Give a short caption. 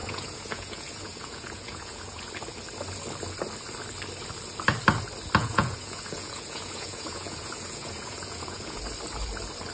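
Beef rendang with potatoes simmering uncovered in a wok, a steady bubbling hiss as the coconut sauce cooks down.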